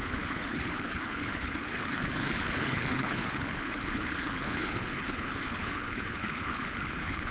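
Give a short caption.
Battery-powered toy train running on plastic flex track, heard up close from a car it is pulling.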